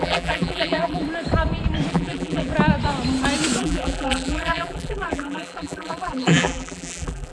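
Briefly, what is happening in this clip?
Indistinct talking between riders over the low, uneven thudding and rumble of a horse being ridden along a sandy forest track.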